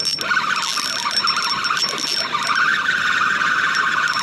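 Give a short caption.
Spinning fishing reel being cranked to reel in a hooked fish: a high whine that stops and starts as the handle turns, over a steady rushing noise.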